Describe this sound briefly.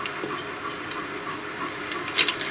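Zip-top plastic bag rustling and crinkling as pork is packed into a soy-sauce marinade and the bag is pressed and sealed, with scattered light clicks and clinks of metal tongs.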